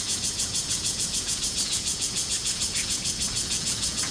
三和海濱公園, Taimali Township - in the Park
Birdsong, Cicadas sound, Traffic Sound, Very hot weather
Zoom H2n MS+XY